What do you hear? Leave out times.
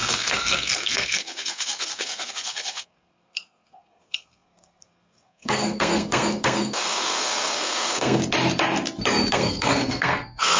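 A series of short, separate workshop sounds with abrupt cuts and silent gaps between them: tool work on a rusted screwdriver's iron ferrule, ending with a milling machine drilling into the ferrule.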